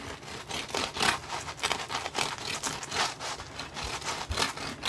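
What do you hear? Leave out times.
A knife sawing through a crusty baguette, the crisp crust crackling in many small irregular snaps, with a few dull knocks along the way.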